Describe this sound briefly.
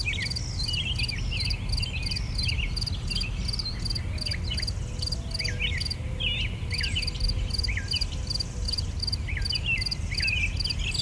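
Nature ambience: a steady, evenly pulsing insect chorus with many short bird chirps over it and a low steady rumble underneath.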